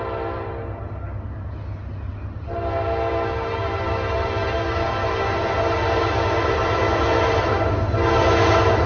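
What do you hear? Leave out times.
Freight locomotive's air horn sounding the grade-crossing pattern: two long blasts, a short one and a final long one that drops in pitch as the locomotive passes, over the rising rumble of an approaching Triple Crown RoadRailer train. Before the horn, a faint steady high ringing.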